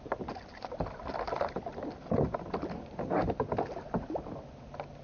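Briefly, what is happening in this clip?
A hooked Spanish mackerel splashing at the surface beside a fishing kayak as it is brought in, with a run of irregular knocks and clatters around the kayak.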